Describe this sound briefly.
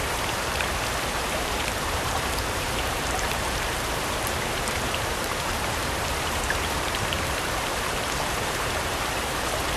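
Recorded rain soundscape: a steady hiss of falling rain with scattered single drops ticking.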